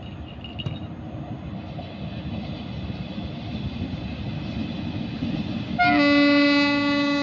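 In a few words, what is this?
train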